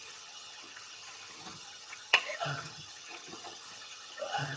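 Chicken pieces and onion frying in an aluminium pot, a steady sizzle, while a wooden spoon stirs and turns them, scraping against the pot. There is one sharp knock a little after two seconds in.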